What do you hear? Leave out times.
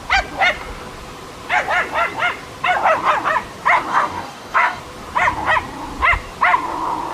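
Small dogs yapping in quick runs of short, sharp barks as they worry a downed hog.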